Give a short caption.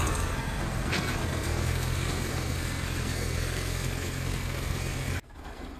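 Farm tractor's diesel engine running steadily as it hauls a stone-laden trolley.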